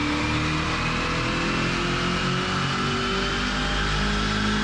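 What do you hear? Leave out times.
BMW M5 Competition's twin-turbo V8 running on a chassis dyno.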